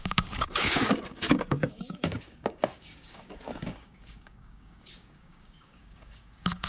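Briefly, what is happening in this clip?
Cardboard box rustling and scraping as a small lithium battery is pulled out and handled, with scattered knocks and rubs.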